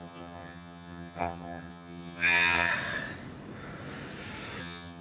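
A man sniffing hard through his nose: one loud sniff about two and a half seconds in, then a longer, softer one a second or so later, after a faint click.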